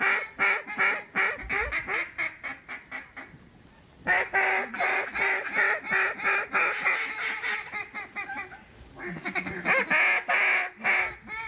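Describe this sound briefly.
Duck calls blown to work circling ducks: three long runs of rapid quacks, each starting loud and tapering off, with short pauses between the runs.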